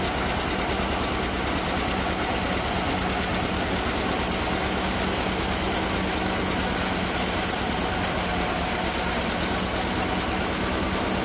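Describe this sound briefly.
Tractor engine running under steady load while it pulls and powers a one-row forage harvester chopping standing corn. The engine drone and the chopper's whirring cutterhead and blower blend into one loud, even sound that does not change.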